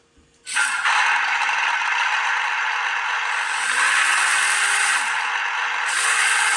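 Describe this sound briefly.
Orlandoo Hunter petrol micro sound unit playing a simulated gasoline engine through its tiny speaker.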